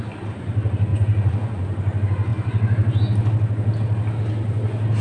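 A steady low machine hum with a fast, even throb, with only faint small sounds above it.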